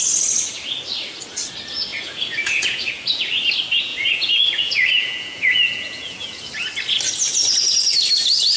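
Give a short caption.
Birds chirping and twittering, in high-pitched clusters of short calls and trills that come and go.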